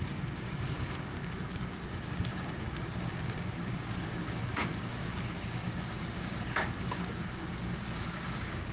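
HO scale model freight train rolling past, a steady low rumble of its wheels on the track. Two sharp clicks come about two seconds apart near the middle.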